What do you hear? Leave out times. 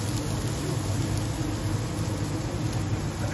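Steady hum and hiss of a professional gas grill running, with the kitchen ventilation, as two steaks sizzle on its grid iron plate.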